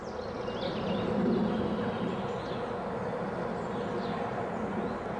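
Steady buzzing drone that swells over the first second or two, with a few short bird chirps above it.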